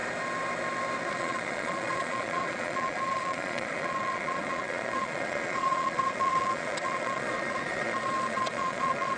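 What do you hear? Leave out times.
The KH6HME/B 6-metre Morse code beacon from Hawaii, received over F2 propagation on a Kenwood TS-680S: a thin keyed tone near 1 kHz sends dots and dashes over steady receiver hiss, weak and fading in and out. A few faint static clicks come through.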